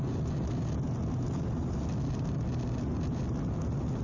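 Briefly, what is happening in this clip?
Steady low rumble of engine and airflow noise inside the passenger cabin of an Airbus A330 airliner during its climb after takeoff.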